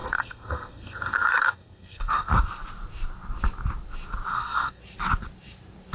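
Raccoon eating oatmeal from a plastic bowl: irregular smacking and slurping with sharp clicks against the bowl, thinning out near the end.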